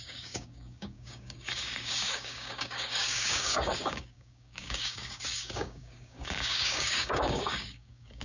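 Sheets of patterned scrapbook paper being handled and flipped over, sliding against the stack in about five short papery swishes and rustles.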